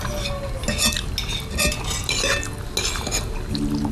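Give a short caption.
Metal spoons clinking and scraping against plates and bowls as several people eat, in short irregular clicks.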